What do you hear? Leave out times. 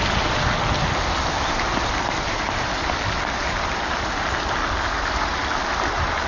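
Steady outdoor hiss, like rain on surfaces.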